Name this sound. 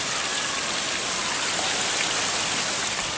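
running water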